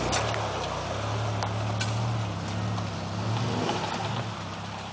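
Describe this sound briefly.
Off-road 4x4 engines revving hard under load, the pitch rising and falling, while spinning tires throw mud.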